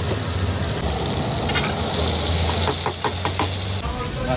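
Hot oil sizzling in an iron karahi as fried chicken is strained out through a perforated ladle, with a few sharp knocks about three seconds in.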